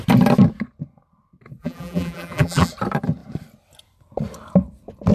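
Handling noise from a phone being picked up and moved around to film: the microphone rubbing and scraping against hands and clothing, with a few knocks, loudest about half a second in and again near the end.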